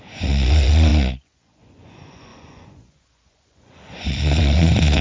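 A person snoring extremely loudly: two snores about three seconds apart, each lasting about a second, with a softer breath between them.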